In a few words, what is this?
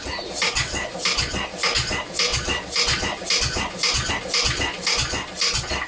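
stationary engine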